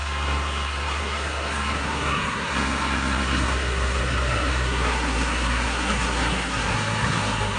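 Tractor diesel engine labouring under heavy load, hauling a trolley piled with stones, its front wheels lifting and black smoke coming from the exhaust. The engine runs steadily, and its note drops slightly about two and a half seconds in.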